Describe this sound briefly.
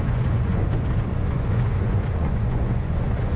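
Wind buffeting the microphone of a camera carried on a moving road bicycle: a steady low rumble with an even hiss over it.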